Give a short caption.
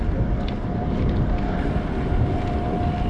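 Wind rushing over the microphone of a camera on a moving gravel bike.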